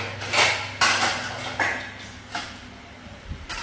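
Dishes clattering and knocking together in a kitchen sink, a string of sharp knocks about every half second to a second.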